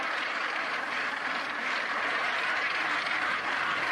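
Dense, steady din of a seabird colony calling all at once, no single call standing out.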